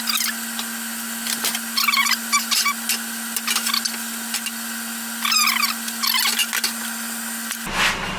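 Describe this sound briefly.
A thin aluminum fuel-tank panel being handled and set into a wooden bending fixture: scattered clinks, taps and knocks of sheet metal against wood and steel.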